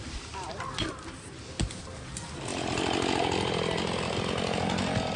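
Small axe chopping into roots in the ground: three sharp strikes in the first half. From about halfway there is instead a chainsaw running steadily.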